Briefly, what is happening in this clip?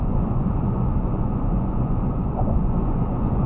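A car driving along a highway, heard from inside the cabin: steady, even road and tyre noise.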